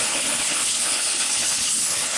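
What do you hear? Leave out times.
Lotos LTP8000 plasma cutter's torch cutting through steel plate.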